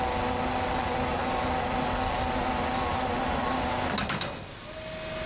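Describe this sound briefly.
Flexarm hydraulic tapping arm driving an inch-and-a-half tap into steel, a steady machine whine with several held tones.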